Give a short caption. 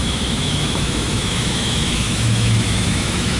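Hand-held sprayer hissing steadily as gold concrete colour is sprayed onto a concrete floor through a vinyl stencil.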